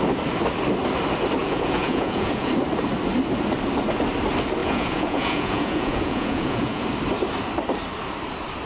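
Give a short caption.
Railway passenger coaches rolling past, their wheels clattering over the rails.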